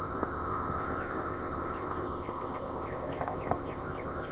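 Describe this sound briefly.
Propane torch wand's flame burning with a steady rush.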